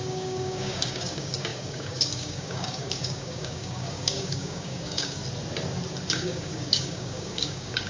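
Small knife slicing green chillies on a steel plate: irregular sharp clicks, about one or two a second, as the blade cuts through and taps the plate, over a steady low hum.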